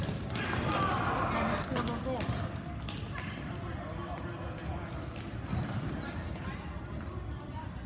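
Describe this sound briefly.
An indoor soccer ball thumping as it is kicked and bounces on a gymnasium floor, a few sharp knocks among steady shouting from players, coaches and spectators, echoing in the hall.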